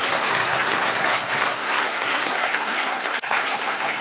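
Audience applauding steadily, a hall full of people clapping.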